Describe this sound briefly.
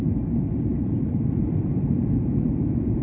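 Steady low rumble of engine and airflow noise inside an airliner cabin during the descent to land.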